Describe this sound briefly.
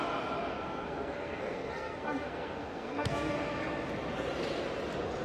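Ambience of a large indoor sports hall, echoing: distant voices of players and spectators calling out during a youth football match.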